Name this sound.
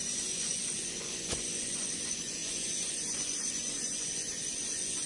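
forest ambience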